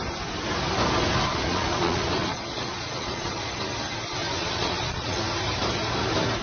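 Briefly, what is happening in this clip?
Sawmill band saw running as its vertical blade cuts lengthwise through a squared log, a steady loud machine noise.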